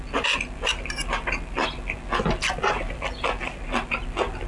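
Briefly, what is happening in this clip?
A person chewing and crunching crisp raw vegetable stalks and a spicy pork-intestine salad, in runs of sharp crunchy bites.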